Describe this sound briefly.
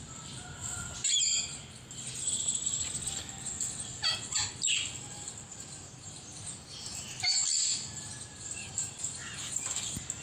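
Birds chirping intermittently.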